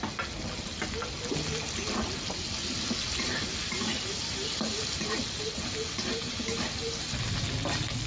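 Onion petals frying with a steady sizzle in hot oil in a metal kadai, stirred with a metal spatula that clicks and scrapes against the pan. The loudest knock comes about four and a half seconds in.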